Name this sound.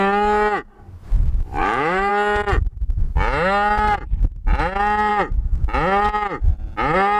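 cattle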